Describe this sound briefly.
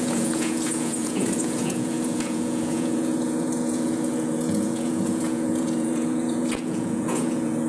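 Rabbits crunching feed pellets close up: irregular small cracks and crunches.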